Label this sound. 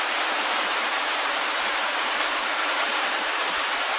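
rain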